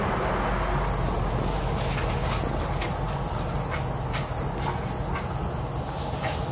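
Outdoor ambience: a steady high insect trill over a low, even rumble, with a few faint clicks.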